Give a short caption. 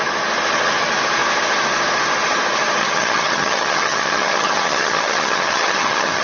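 Rice combine harvester running steadily at high engine speed with its grain unloading auger swung out, a constant machine drone with a steady whine and no change in pitch.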